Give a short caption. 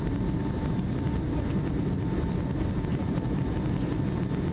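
Steady cabin noise of a jet airliner in cruise, the deep rumble of engines and rushing air heard from a window seat over the wing, with a faint wavering whine above it.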